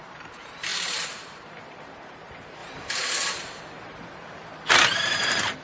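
Half-inch impact wrench run in short trigger bursts on the 14 mm bolts holding the rear hub bearing, loosening them: three half-second bursts, then a longer, louder one with a ringing tone about four and a half seconds in.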